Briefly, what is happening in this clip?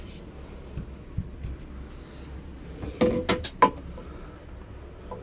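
Bosch GLM 500 laser distance meter being operated.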